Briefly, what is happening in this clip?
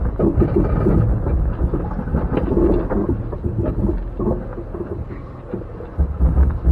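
Jeep Wrangler crawling slowly over a rock trail: a low engine and drivetrain rumble with scattered knocks as the tyres and underbody work over the rocks.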